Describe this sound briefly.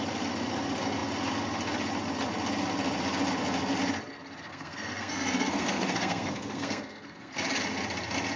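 Drill press running with a twist bit cutting through a steel leg, the cutting noise swelling and easing as the bit is fed in and backed off.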